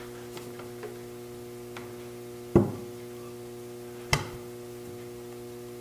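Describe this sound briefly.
A wooden stretcher being worked into glued mortise-and-tenon joints in workbench legs.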